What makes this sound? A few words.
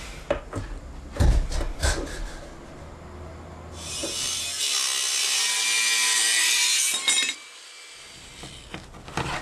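power saw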